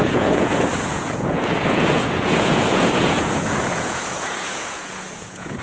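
Wind rushing over the camera microphone, mixed with skis hissing and scraping over packed snow during a downhill run. The rush eases off about four and a half seconds in.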